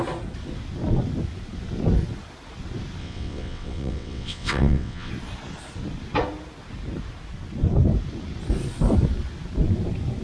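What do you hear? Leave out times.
Wind buffeting the microphone in uneven gusts. Steel hydraulic-cylinder parts are handled through it.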